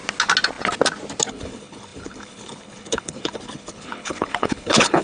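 Scattered small clicks and taps of hands and a tool working an air-conditioning hose fitting in a car's engine bay, thickest in the first second and a half, with a louder knock about five seconds in.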